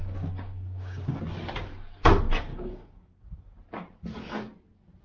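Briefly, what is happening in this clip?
An interior door being handled and opened: a few knocks and latch clicks.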